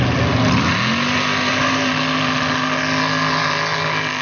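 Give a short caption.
Mega truck engine running hard under load while plowing through a mud pit, holding a steady high pitch.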